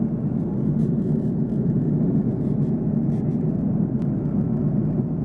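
Steady cabin noise of an airliner in cruise flight: jet engines and rushing air heard inside the cabin at a window seat, a constant low rumble.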